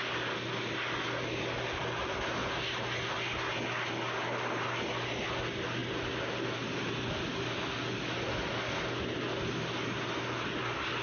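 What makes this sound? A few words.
pet dryer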